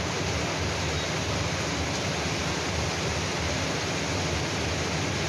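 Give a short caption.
Steady, even hiss of heavy rain falling.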